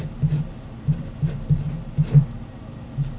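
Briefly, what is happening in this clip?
A pen writing numbers on paper laid on a hard surface.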